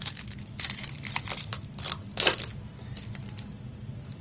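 Plastic or foil trading-card pack wrapper crinkling and tearing in a quick run of short rustles, the loudest about two and a half seconds in, then going quiet.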